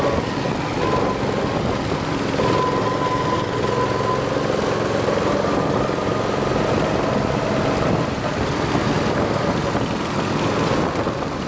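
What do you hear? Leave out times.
Go-kart engine running hard as the kart is driven around the track, heard close from the driver's seat, its pitch rising and falling with the throttle through the corners.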